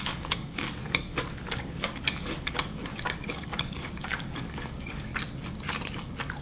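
Close-mic chewing of a batter-fried seaweed roll (gimmari): many small, soft crunches and mouth clicks, a few each second, over a steady low hum. The batter, two parts flour to one part starch, is only lightly crunchy.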